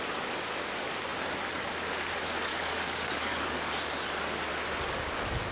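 Steady rush of running water from the River Tees, with High Force waterfall further on.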